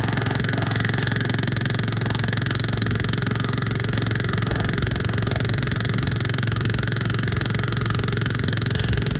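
Small garden tractor engines running steadily during a garden tractor pull, a constant engine drone with no revving up or down.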